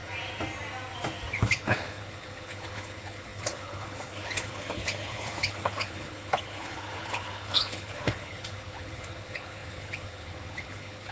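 Lovebird chicks giving short, faint squeaky chirps with soft clicks as they are hand-fed, over a low steady hum.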